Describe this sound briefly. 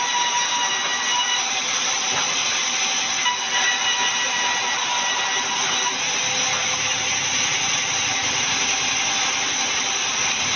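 Large vertical bandsaw mill running with a steady loud hiss as it rips mahogany boards lengthwise.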